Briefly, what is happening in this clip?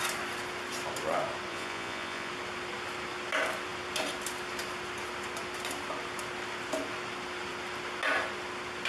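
Sharp metallic clicks and taps from a thin steel coffee can being handled and pierced with a Leatherman multi-tool to punch vent holes, about seven separate clicks spread out.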